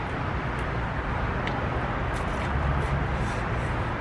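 Steady outdoor background noise with a low rumble, like distant road traffic, with a few faint crisp clicks in the second half.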